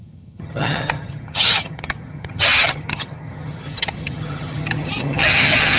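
A wire wheel brush on a power tool scrubbing rust off a steel car sill. It comes in short, uneven bursts from about half a second in, then runs steadily and louder near the end.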